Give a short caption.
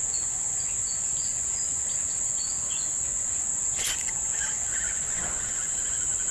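Steady high-pitched chorus of insects.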